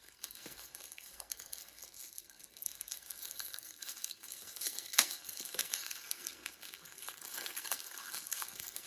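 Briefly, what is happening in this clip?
Shiny metallic gift wrapping paper crinkling and tearing as a present is unwrapped by hand.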